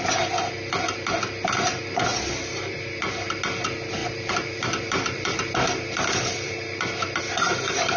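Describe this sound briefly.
Wooden spoon stirring a thick, crumbly roux of butter and flour in a saucepan, scraping and knocking against the pan in quick, irregular strokes as the flour cooks out.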